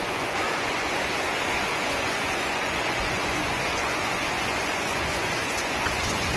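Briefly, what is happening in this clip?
Heavy rain pouring steadily on leaves and wet ground, a dense, even hiss of downpour.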